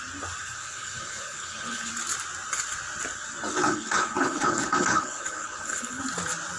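A metal lid set on a metal cooking pot over a wood fire: a short run of clinks and knocks between about three and a half and four and a half seconds in, over a steady faint hiss.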